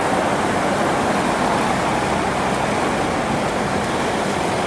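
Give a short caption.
Steady city street traffic noise, with cars passing through a junction.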